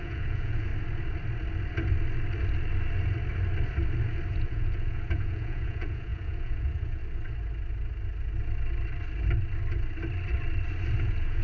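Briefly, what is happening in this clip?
A Ford Ranger 4WD driving along a dirt forest track, with steady engine and tyre noise under a heavy low rumble.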